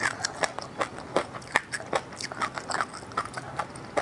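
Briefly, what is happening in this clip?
Close-miked crunchy chewing of a mouthful of sesame seeds.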